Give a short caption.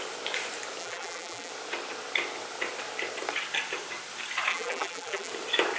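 Close-miked mouth sounds of a person chewing a mouthful of rice with the mouth closed.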